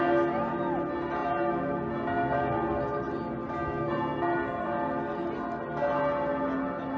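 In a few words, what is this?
church bell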